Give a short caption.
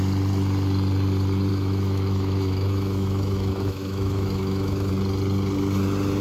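Toro Personal Pace Auto Drive self-propelled walk-behind lawn mower's 163cc engine running steadily under load while cutting grass.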